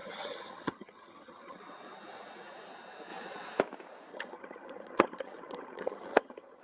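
Fireworks salute bursting: several sharp bangs at irregular intervals, a second or more apart, over a steady background hiss.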